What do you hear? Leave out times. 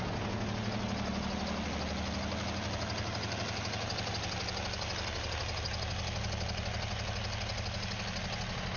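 Diesel freight locomotives running close by with a heavy, steady low engine drone.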